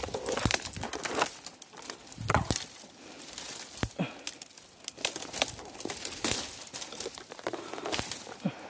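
Thin, dry bamboo stems and brush rustling, crackling and snapping as someone climbs and pushes through them, with many irregular sharp clicks.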